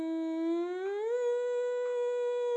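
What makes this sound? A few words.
humming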